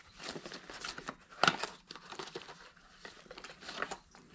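Gloved hands rustling a cardboard box of 20-gauge shotgun shells and drawing a shell out: irregular crinkling and small clicks, with one sharper click a little under two seconds in.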